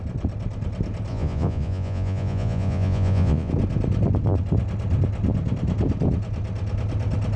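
Boat engine running steadily at low speed as the sailboat motors along, with gusts of wind buffeting the microphone.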